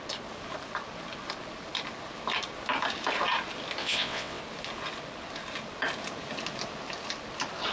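Metal spoon clinking and scraping against a glass bowl while stirring cottage cheese into a thick paste. Faint, irregular clicks and scrapes, busiest around the middle.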